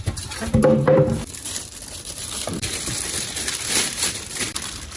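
Thin clear plastic bag crinkling and rustling as it is pulled back off a computer monitor, with a brief low hum about a second in.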